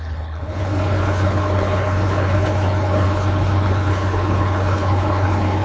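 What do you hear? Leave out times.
Farm tractor engines running steadily under load while pulling tillage tools.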